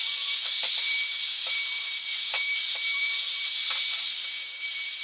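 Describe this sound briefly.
Compact trim router running at speed with a steady high-pitched whine, its bit cutting along the edge of a bent wooden piece.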